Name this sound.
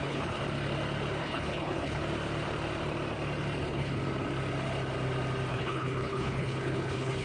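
ATV engine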